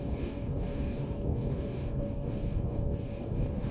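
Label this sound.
motor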